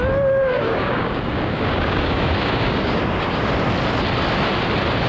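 Wind rushing over the skier's camera microphone and skis hissing through fresh powder during a fast downhill run, a loud, even rush of noise. A short pitched sound rises and falls about a quarter-second in.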